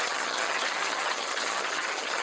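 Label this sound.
applause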